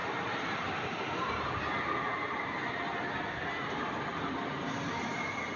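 Rotating jet-car amusement ride in motion: its machinery running with a steady rumble and rushing noise, and faint drawn-out high squeals over it.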